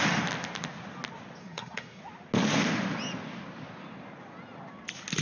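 Aerial firework shells bursting: a loud bang at the start and another about two and a half seconds in, each followed by a fading rumble, with scattered smaller pops and crackles between them and a quick cluster of pops near the end.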